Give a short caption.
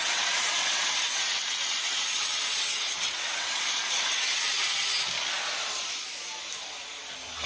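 Angle grinder cutting through the rest of a Power Wheels toy tire, its motor pitch dipping and rising under load.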